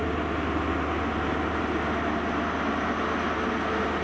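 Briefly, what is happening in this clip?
Class 43 HST (InterCity 125) set moving slowly past a platform.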